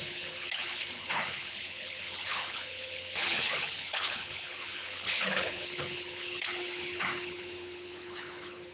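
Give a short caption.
Automatic cup filling and sealing machine running.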